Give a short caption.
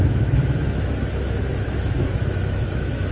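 Motorbike being ridden through slow town traffic: a steady low engine and wind rumble.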